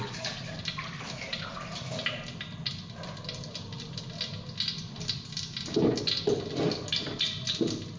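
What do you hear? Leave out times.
Cooking oil heating in an aluminium wok, crackling and spitting in many small pops.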